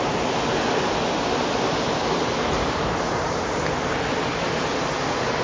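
Steady rushing noise that holds level throughout, with no distinct events.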